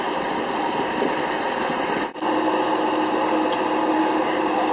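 Steady engine hum from a bus pulling away. About two and a half seconds in the sound drops out briefly with a sharp click, and a similar steady hum carries on.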